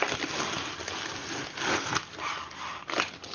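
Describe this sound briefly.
Packaging rustling and crinkling with small clicks as a mailing envelope is opened and a rolled canvas in clear plastic wrap is pulled out and handled.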